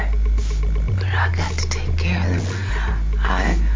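A person whispering in short, breathy phrases, too soft for words to be made out, over a steady low hum.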